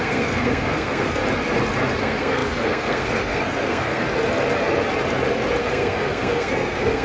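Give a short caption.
Lionel O gauge model trains running.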